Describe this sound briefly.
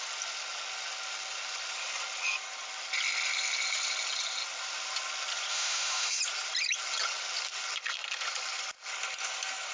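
Marinated chicken pieces frying in oil and butter in a stainless steel pan, with a steady sizzle. A wooden spatula scrapes and stirs against the pan now and then, in short squeaky strokes.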